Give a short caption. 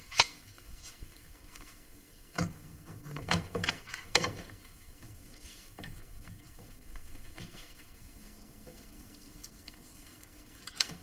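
Hands handling the plastic reels of a Sony ESP Auto Reverse reel-to-reel tape deck: scattered clicks and knocks.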